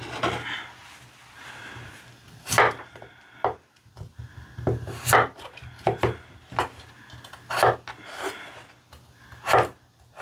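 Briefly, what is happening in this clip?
Kitchen knife slicing a peeled raw potato on a wooden cutting board.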